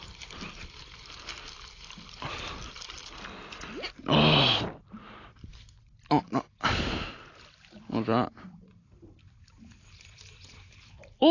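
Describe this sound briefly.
A spinning reel being wound while a metal jig is worked from a small boat, with water sloshing around the hull. Short loud bursts of a man's voice cut in several times.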